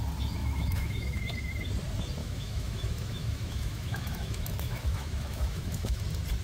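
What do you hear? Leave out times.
Open wood fire crackling, with sharp scattered pops over a steady low rumble. Faint high chirps repeat in the background.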